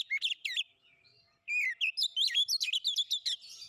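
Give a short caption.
Oriental magpie-robin singing in full voice.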